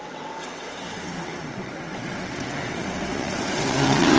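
A motor vehicle approaching along the road: its engine and tyre noise grow steadily louder as it nears.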